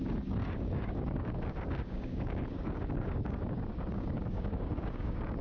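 Heavy, steady wind noise buffeting the microphone on a moving motorcycle, with the Aprilia Tuareg 660's parallel-twin engine running underneath.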